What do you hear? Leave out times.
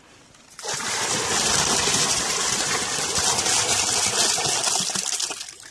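Water and goldfish poured from a plastic bucket into a garden pond.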